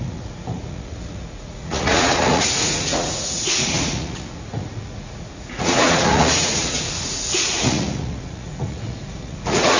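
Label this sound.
thermoforming machine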